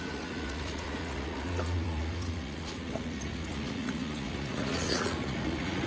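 Close-up eating sounds: fingers squishing and mixing cooked rice with curry and dal on a steel plate, and wet chewing and mouth noises as handfuls are eaten.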